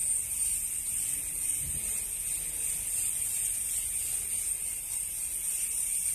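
A high-pressure washer lance sprays a jet of water against the rusty metal tank of a tanker truck, making a steady high hiss.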